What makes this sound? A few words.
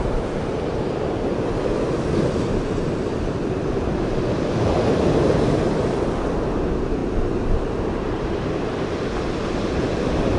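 sea waves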